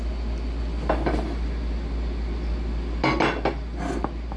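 Kitchenware being handled: dishes and utensils clinking and knocking against each other, with a quick cluster of sharp knocks about three seconds in.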